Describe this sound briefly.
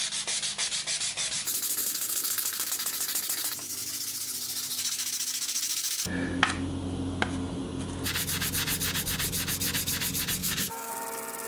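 Sandpaper rubbed by hand back and forth over the steel head of a vintage Fulton axe, a scratchy rasp in short strokes, heard in several separate passages with abrupt changes between them.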